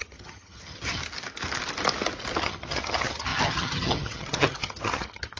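Plastic mailer bag crinkling and rustling with small crackles as it is handled and opened by hand, picking up about half a second in.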